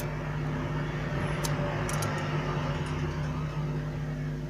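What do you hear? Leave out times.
A steady low machine hum with a hiss under it, and a few faint sharp clicks as metal tweezers handle small parts and a flex connector on a phone's circuit board.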